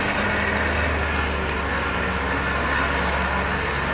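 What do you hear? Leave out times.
Diesel engine of a Mercedes-Benz logging truck loaded with logs, running and manoeuvring, its note rising and falling in steps.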